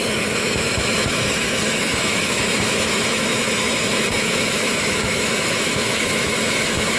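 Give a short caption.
Submerged arc welding rig running on stainless steel: a steady, loud machine roar and hiss with faint low crackling from the arc under the flux.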